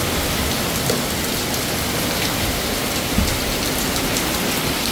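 Steady rain falling on a boat's deck, with scattered drops ticking.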